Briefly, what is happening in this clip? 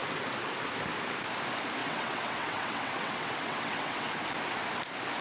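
A stream running nearby: a steady, even rush of flowing water.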